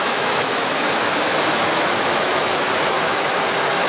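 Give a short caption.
An EP09 electric locomotive with passenger coaches rolls in along the platform and comes to a stand.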